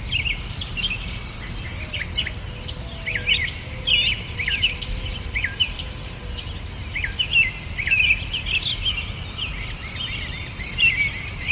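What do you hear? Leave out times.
Outdoor nature ambience: insects chirping in a fast, even pulse, with birds giving many short, falling chirps over them and a low rumble underneath.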